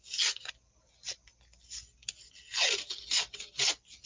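Blue painter's tape being pulled off its roll in about five quick peeling rasps, louder in the second half.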